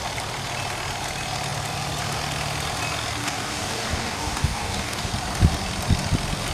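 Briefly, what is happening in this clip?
G-scale model Mikado steam locomotive running along garden railway track.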